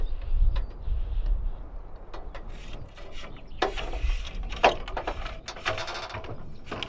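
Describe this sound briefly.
Metal awning mechanism on a camper trailer clicking, ratcheting and scraping as the roll-out awning and its telescopic aluminium support legs are extended and set.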